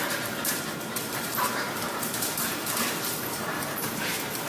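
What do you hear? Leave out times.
Two seven-month-old Australian Shepherds play-wrestling.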